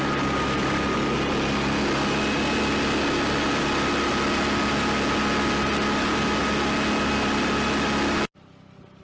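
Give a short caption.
Suzuki 15 hp four-stroke outboard motor running steadily at speed, very loud close to the motor with water spray and rushing wake.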